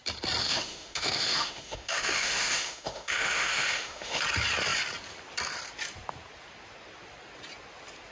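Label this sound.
rake on gravel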